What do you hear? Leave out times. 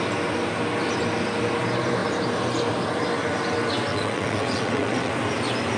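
Steady engine noise of a diesel freight locomotive running, with birds chirping high above it.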